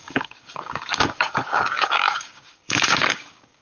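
Paper rustling and crinkling as the pages of a large picture book are handled and turned, with a louder swish about two and a half seconds in.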